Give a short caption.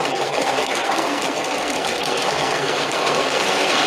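N gauge model train running on the layout: a steady small-motor whir with fast, fine clicking of the wheels over the track, swelling and easing slightly as it moves.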